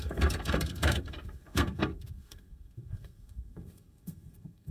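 A run of sharp knocks and clunks, several in the first two seconds, then fainter scattered ticks.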